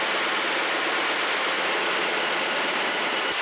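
Newspaper printing-plant machinery running: a loud, steady mechanical din from the conveyors and presses. The sound changes a little before the end, turning somewhat lighter.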